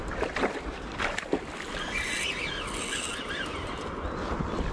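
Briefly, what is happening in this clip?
Wind buffeting the microphone over the sound of river water.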